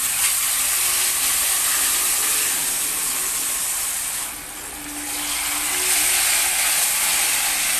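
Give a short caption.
Whole fish sizzling as they fry in hot oil with garlic in a wok.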